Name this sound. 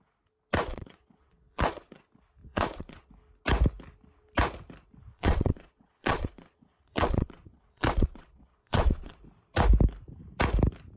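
pistol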